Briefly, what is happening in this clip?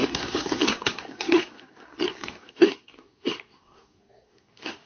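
Someone chewing a mouthful of crunchy snack mix (pretzels, nuts and cereal pieces) close to the microphone.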